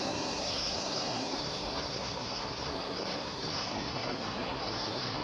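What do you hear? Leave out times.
A long rake of locomotive-hauled passenger coaches passing without stopping: a steady rush of wheel and rail noise.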